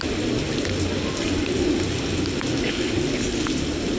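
Steady heavy rain falling, heard as a low, even rush, with raindrops striking the camera in a few sharp ticks: a loud one just after the start and another a little past halfway.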